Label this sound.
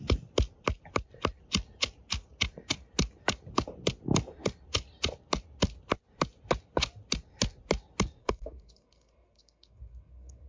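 mortar and pestle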